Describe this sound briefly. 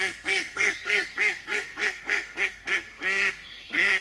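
Live decoy hen duck quacking in one long unbroken run.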